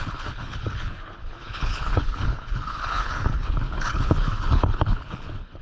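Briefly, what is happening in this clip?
Skis scraping and carving over firm snow, swelling and fading with the turns, with wind rumbling on the camera's microphone.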